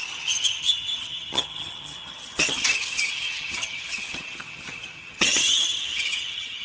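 Tennis ball struck by racquets and bouncing on a hard court during a practice rally: a few sharp pops, the loudest about two and a half and five and a half seconds in, each echoing briefly under a fabric air dome.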